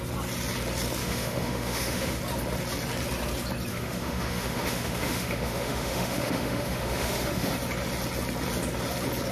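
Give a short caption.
Hands working shampoo lather through long wet hair, a soft squishing over a steady low hum.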